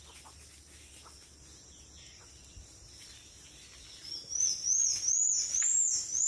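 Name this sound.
animal calls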